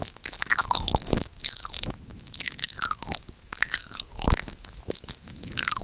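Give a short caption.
Close-miked wet mouth sounds: rapid, irregular lip and tongue clicks and smacks, made with fingers held at the mouth.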